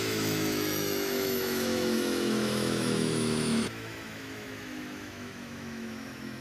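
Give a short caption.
Lexus GS F's 5.0-litre V8 making a fourth-gear pull on a chassis dyno through an aftermarket catback exhaust, with a deep tone. The revs climb slowly.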